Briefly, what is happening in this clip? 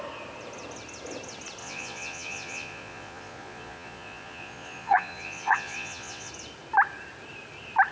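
Wild turkey calling.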